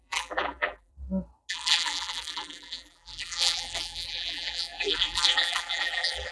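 Tofu pieces sizzling and crackling in hot oil in a wok as they are dropped in, starting suddenly about one and a half seconds in and then going on steadily. It opens with a woman humming and a few short clicks.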